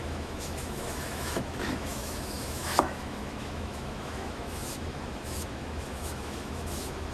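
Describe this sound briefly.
Knife chopping fresh fruit on a cutting board: about a dozen irregular sharp knocks, with a steady low hum underneath.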